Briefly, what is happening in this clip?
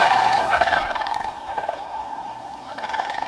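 Sandhill cranes calling.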